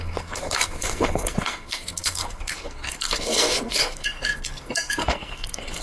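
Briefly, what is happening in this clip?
Close-miked eating sounds: many short sharp crunches and cracks, biting and chewing, with the handling of a cooked lobster's shell and meat.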